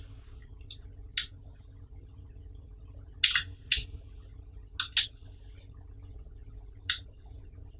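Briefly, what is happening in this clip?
Sparse light plastic clicks and taps from hands handling a plastic power bank phone case and its USB cable, over a faint steady low hum.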